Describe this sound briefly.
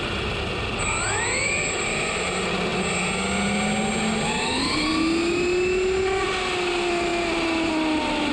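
Traxxas Slash 4x4 BL-2S brushless motor and gear drive whining, heard from on board the RC truck over steady tyre and road noise.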